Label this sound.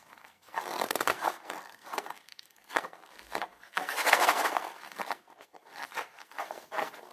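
balloon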